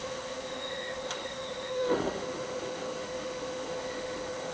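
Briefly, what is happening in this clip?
Warner & Swasey 4A gap-bed turret lathe running, its headstock giving a steady whine.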